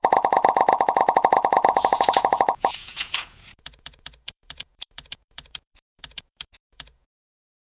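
A fast, even run of clicks with a buzzy tone, about a dozen a second for nearly three seconds, then a short hiss and a string of separate ticks, like typing, that thin out and stop.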